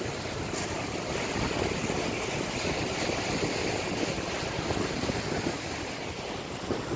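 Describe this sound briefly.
Small ocean waves breaking and washing up a sandy beach.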